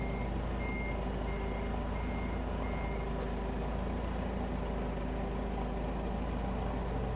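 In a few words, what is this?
reversing alarm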